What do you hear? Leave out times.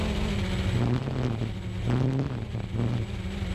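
Walkera QR X350 Pro quadcopter's brushless motors and propellers humming in flight, heard through the GoPro mounted on the drone, with wind rushing over the microphone.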